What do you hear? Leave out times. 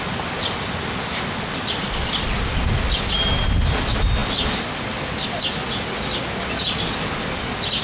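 Blue tit chicks cheeping: many short, high-pitched calls, irregular but frequent, over a steady high tone.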